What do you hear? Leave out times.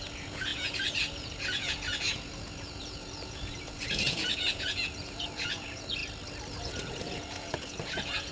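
Wild birds calling in short bursts of chirps and twitters, several times over, above a faint steady hum.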